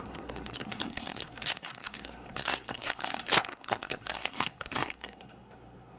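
Foil wrapper of a trading-card pack crinkling and tearing as it is opened by hand, a dense run of crackles through the middle few seconds that dies down near the end.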